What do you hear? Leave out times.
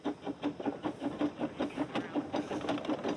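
Narrow-gauge steam locomotive passing while hauling passenger carriages.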